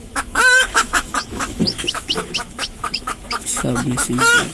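Chickens calling: a loud drawn-out call just under a second in and another near the end, with short high rising peeps and scattered soft clicks between them.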